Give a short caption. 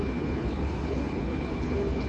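Electric passenger train approaching through an underground station.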